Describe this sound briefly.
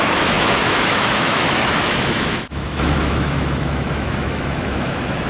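Waves washing through shallow surf with wind on the microphone.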